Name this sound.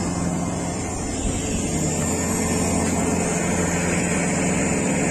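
electric motor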